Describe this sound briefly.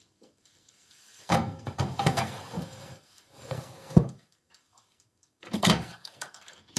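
A run of knocks and scrapes from handling in the kitchen.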